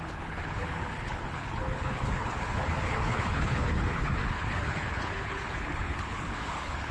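City street ambience dominated by a low traffic rumble, which swells about four seconds in and then eases off.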